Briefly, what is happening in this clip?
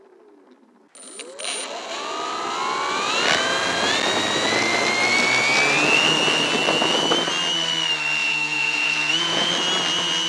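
Quadcopter's electric motors and propellers whining steadily in flight.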